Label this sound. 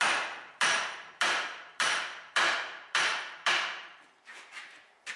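hammer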